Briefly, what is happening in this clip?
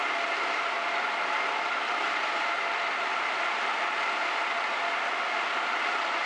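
Circular loom for woven plastic bags running at speed: a steady machine din with a few faint held tones in it.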